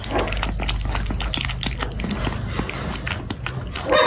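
Puppy lapping milk from a small steel bowl: a quick, irregular run of soft wet clicks and slurps.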